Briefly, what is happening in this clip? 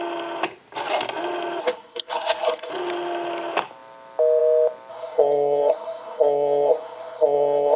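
Model 500 rotary telephone dial being pulled round and spinning back for a series of digits, in separate whirring bursts.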